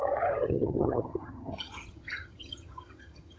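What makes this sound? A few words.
pouring water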